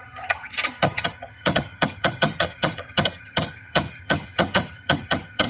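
Ratchet wrench on a long socket extension clicking in a steady run of sharp clicks, about five a second, starting about half a second in, as a spark plug is worked loose to check the cylinder for coolant from a blown head gasket.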